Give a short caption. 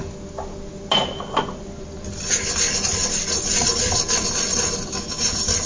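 Wooden spatula stirring and scraping melting butter and spices around a kadai, with a few knocks against the pan early on.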